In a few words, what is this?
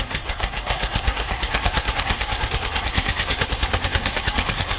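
engine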